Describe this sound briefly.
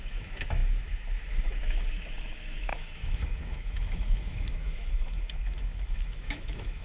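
Small boat underway: a steady low rumble with an even hiss of water and wind, and a few scattered light knocks.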